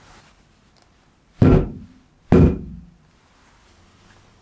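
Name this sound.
frying pan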